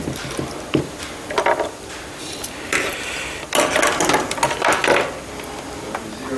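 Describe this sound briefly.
Meter test leads being handled: light clicks and clatters of the plastic plugs and probes, coming in several short clusters.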